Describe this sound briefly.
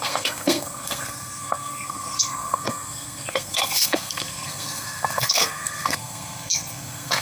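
Scattered faint clicks and soft taps of cooked rice being pressed by hand and chicken curry pieces set down on a banana leaf.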